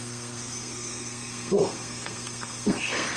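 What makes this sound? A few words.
electrical hum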